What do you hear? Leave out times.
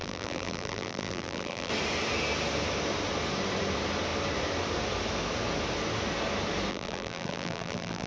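Horizontal milling machine running steadily while its gear cutter cuts teeth into a metal blank under coolant: an even mechanical drone with a low hum.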